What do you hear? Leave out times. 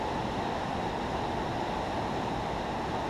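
Steady rush of river water pouring over and below a spillway, an even, unbroken noise.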